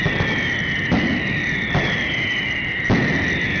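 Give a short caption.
Fireworks display.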